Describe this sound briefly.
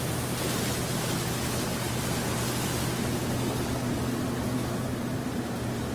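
Case IH 2366 combine harvesting, its diesel engine and machinery running steadily: a constant low drone under a wide, even hiss.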